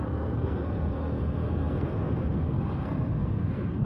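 Motorcycle riding along at steady speed: a continuous low rumble of engine and wind noise on the rider's microphone.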